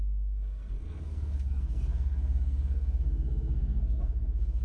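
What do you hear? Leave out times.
Subaru WRX STI's turbocharged flat-four idling steadily, heard from inside the cabin.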